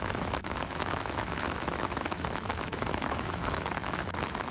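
Heavy rain falling steadily on a paved road, a dense, even patter of drops.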